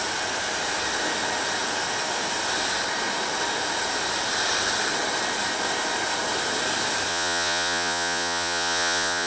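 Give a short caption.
Hand-held hair dryer blowing steadily.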